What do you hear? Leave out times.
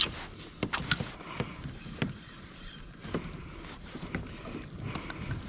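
Irregular light knocks and taps with faint water noise, from gear being handled on a fishing kayak.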